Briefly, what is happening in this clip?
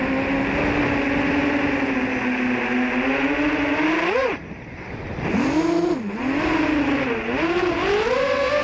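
Onboard sound of a 7-inch FPV racing quadcopter, its four 2507 1500KV brushless motors and propellers on a 6S battery buzzing as heard by the GoPro mounted on the frame.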